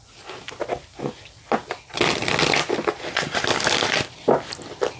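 Crinkling and rustling handling noise with scattered light clicks and taps as a tarot card deck is taken out and handled. The rustling is densest for about two seconds in the middle.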